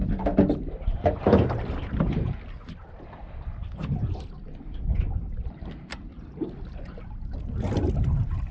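Water lapping and slapping against the hull of a drifting boat, in irregular swells, with a few sharp clicks or knocks.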